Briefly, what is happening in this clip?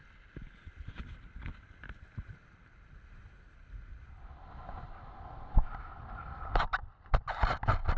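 Towed inflatable tube skimming across choppy water, with water rushing and the towing boat's engine humming faintly and steadily.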